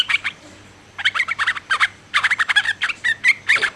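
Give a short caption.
Yellow-vented bulbul (trucukan) calling: quick, chattering runs of short notes in bursts with brief pauses between. It is a female's call to a male.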